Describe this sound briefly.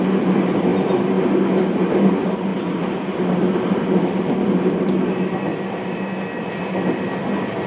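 Interior running sound of a Keio 1000 series electric train with a Toyo IGBT-VVVF inverter, heard from inside the car between stations. A steady rumble of wheels and motors, with a few clicks as the wheels cross rail joints.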